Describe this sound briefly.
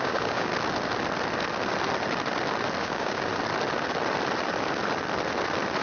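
Steady rush of wind noise over the camera microphone on a trike cruising at highway speed.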